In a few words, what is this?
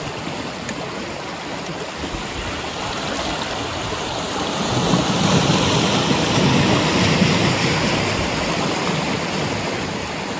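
shoreline ambience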